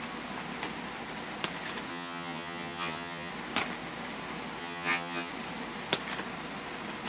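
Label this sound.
playing cards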